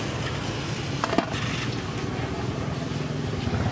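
An engine running steadily at idle, a low pulsing hum, with one sharp click about one and a half seconds in.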